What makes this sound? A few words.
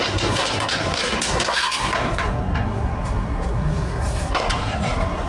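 pry bar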